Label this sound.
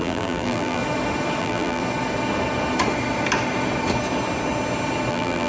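pipe bender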